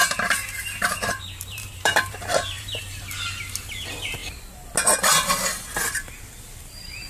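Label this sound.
batter sizzling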